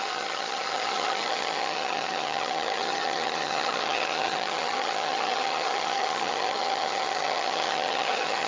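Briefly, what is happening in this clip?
Handheld hair dryer running steadily, a constant airy rush with a steady whine.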